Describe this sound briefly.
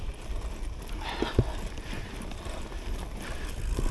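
Tyres of a CUBE Cross Race Pro gravel bike rolling over gravel and sandy dirt track, with a steady rumble of wind on the microphone and occasional sharp clicks and rattles from stones and the bike.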